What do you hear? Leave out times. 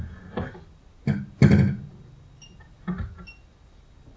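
Sparse, irregular knocks and clicks played on the bodies and strings of a violin, cello and double bass, amplified through piezoelectric contact microphones: about seven sharp strikes with short ringing tails.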